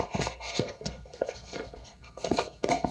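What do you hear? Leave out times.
Soft, irregular rustling and tapping of oracle cards and small objects being handled on a cloth-covered table.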